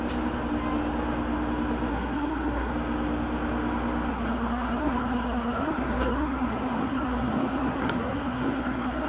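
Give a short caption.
Case backhoe's engine running steadily, its pitch shifting up and down a few times as the hydraulic arm works.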